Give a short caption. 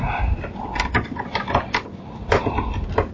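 Irregular clicks and light scraping of a screwdriver against the plastic and metal parts inside an opened HP ThinkJet printer, as a small connector is worked loose.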